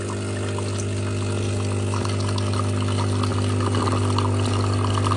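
De'Longhi Autentica bean-to-cup espresso machine dispensing coffee: its pump hums steadily while two streams of coffee pour into a mug. The splash of the pour grows clearer about halfway through.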